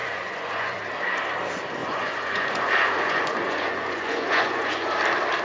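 Consolidated PBY-5A Catalina's twin Pratt & Whitney R-1830 Twin Wasp radial engines running steadily as the flying boat flies its display. The sound grows a little louder about halfway through.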